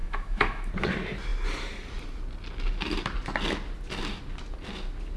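Mouthfuls of Cocoa Puffs cereal being crunched and chewed, with a few light clicks of a metal spoon against a bowl.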